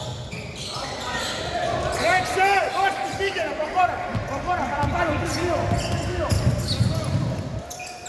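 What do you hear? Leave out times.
A basketball being dribbled and bounced on a hardwood court during play, with players' footfalls, echoing in a large gym.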